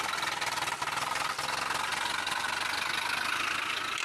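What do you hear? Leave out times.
3.0-litre MerCruiser four-cylinder sterndrive engine idling steadily, run out of the water on a garden hose.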